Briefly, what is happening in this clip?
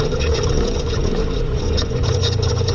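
Polaris RZR RS1 side-by-side's twin-cylinder engine running under way, its pitch dipping and rising with the throttle.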